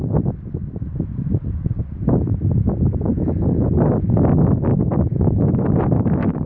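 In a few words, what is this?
wind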